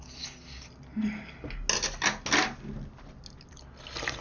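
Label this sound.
noodle slurping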